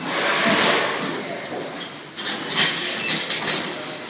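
Indistinct clattering and clinking: a rush of noise in the first second, then a quick run of sharp clinks and clicks in the second half.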